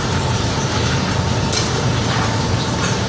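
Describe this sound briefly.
Knife scraping and tapping against a fish on a counter as the fish is cleaned: a few sharp clicks.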